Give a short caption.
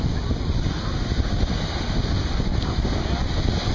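Small ocean waves breaking and washing up a sandy shore in a steady rush, with wind rumbling on the microphone.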